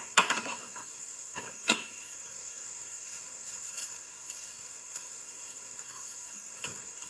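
Metal clinks and clanks as steel locking pliers are clamped onto a piston held in a bench vise: a cluster of sharp clicks in the first two seconds and another about seven seconds in, over a steady thin high-pitched whine.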